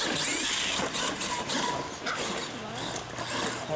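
A radio-controlled monster truck driving over a dirt track, its motor and drivetrain running with tyres crunching on the dirt, with voices in the background.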